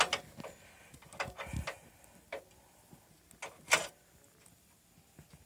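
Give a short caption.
Small open-end wrench clinking on a nut and metal mount under the RV while a stabilizer-jack switch is adjusted.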